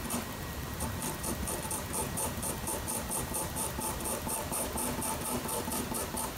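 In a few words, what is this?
pencil on paper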